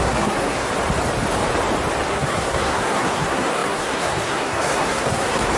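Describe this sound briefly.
Ocean surf, a steady wash of waves breaking on the shore that swells and eases gently, with light wind buffeting the microphone now and then.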